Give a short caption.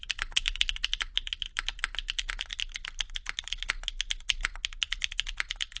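Fast, continuous typing on a Neo70 mechanical keyboard fitted with Sarokeys Strawberry Wine linear switches: a dense, even patter of keystrokes.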